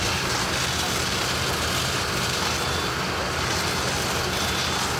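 Steady din of fire-service vehicle engines running at a working fire, with a constant hiss over a low rumble. No single event stands out.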